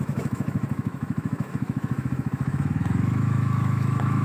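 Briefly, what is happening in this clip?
Bajaj Pulsar NS160's single-cylinder four-stroke engine running under way, the revs rising and falling repeatedly.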